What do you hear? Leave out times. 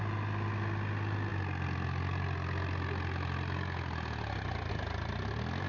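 Sonalika DI 50 RX tractor's diesel engine running steadily at an even pitch.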